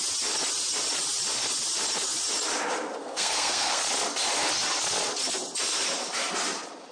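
Automatic through-hole component insertion machine running: a loud, steady hiss with rattling clatter from the insertion head. It cuts out abruptly a few times and dips briefly near the end.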